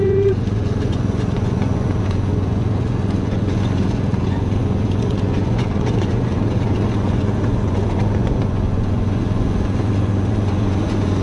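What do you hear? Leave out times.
Miniature ride-on train running steadily under way, a constant engine hum.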